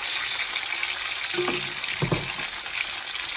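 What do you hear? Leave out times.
Swai fillets frying in oil in a cast-iron skillet: a steady sizzle.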